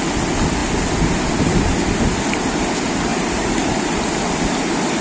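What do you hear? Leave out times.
Rocky mountain river rushing over stones: a steady rush of running water.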